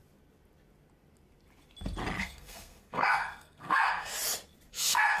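Small shaggy dog barking in a quick run of short, sharp barks, starting about two seconds in.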